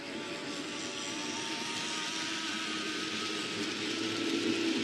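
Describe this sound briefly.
N gauge model freight train running past.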